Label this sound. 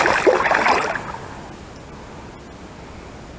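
water splash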